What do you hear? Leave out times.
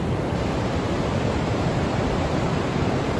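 Mountain river rushing white over a rocky cascade, a steady, unbroken rush of water.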